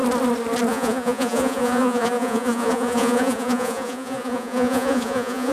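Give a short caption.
Steady buzzing hum of a strong, crowded honeybee colony, with many bees in the air around the opened hive. A few sharp clicks come from the wooden frames being handled.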